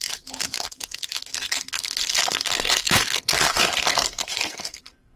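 Foil wrapper of a trading card pack crinkling and being torn open by hand, with a sharp rip just before three seconds in.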